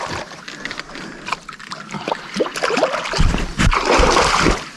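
A hooked payara thrashing at the water surface, splashing, with the louder splashes in the second half.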